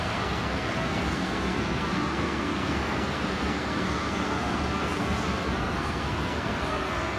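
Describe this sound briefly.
Steady background din of low rumble and hiss, constant in level, with no distinct events.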